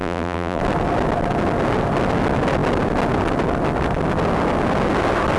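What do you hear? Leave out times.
Rotax 503 two-cylinder two-stroke engine of an ultralight trike running steadily, with heavy wind rush on the microphone.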